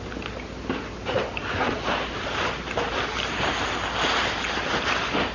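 A man chewing a mouthful of soft cookie with cream cheese frosting: irregular soft, wet mouth clicks and smacks starting about half a second in, with a slightly louder smack near the end.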